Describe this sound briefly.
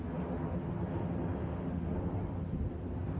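Low, steady engine rumble.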